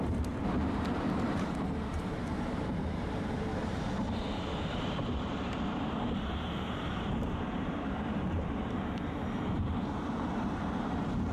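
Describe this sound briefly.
Steady running rumble of a moving vehicle, heard from on board, with a few faint clicks.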